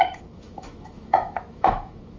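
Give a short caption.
Hard plastic parts of a Leader Ecoplus 230 pump clicking and knocking irregularly as the first impeller is fitted onto the shaft and pressed into the pump housing by hand.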